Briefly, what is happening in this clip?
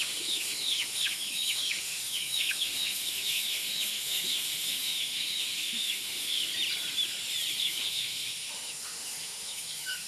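A flock of chickens cheeping and clucking in a dense stream of short high calls.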